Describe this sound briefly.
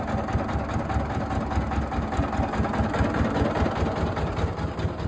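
Single-cylinder stationary diesel engine running steadily with a rapid chug, driving a sugarcane crusher's rollers through a flywheel and belt as cane is fed in.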